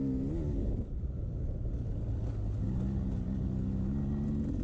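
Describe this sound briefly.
Off-road vehicle engine running under constantly changing throttle.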